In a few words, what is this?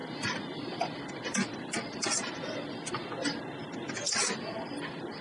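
keyboard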